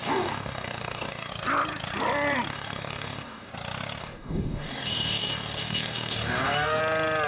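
Low, steady engine drone of a toy tractor that stops about halfway through. Several pitched, call-like sounds rise and fall over it, the longest near the end lasting about a second and a half. A dull thud and a short high-pitched ringing come around the middle.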